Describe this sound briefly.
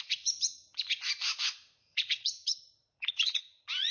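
Long-tailed shrike (pentet) calling in agitation.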